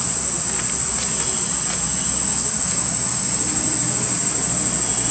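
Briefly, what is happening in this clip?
Insects trilling steadily at one high pitch over a low, steady rumble.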